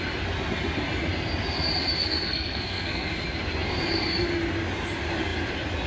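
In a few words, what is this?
passenger train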